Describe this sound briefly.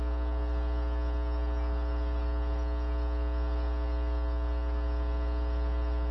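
Steady electrical mains hum made of several fixed tones, unchanging, with no other sound.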